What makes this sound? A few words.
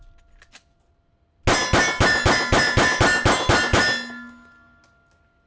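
pistol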